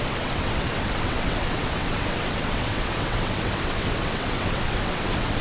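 Steady hiss of background noise on the narration microphone, with no other sound in it.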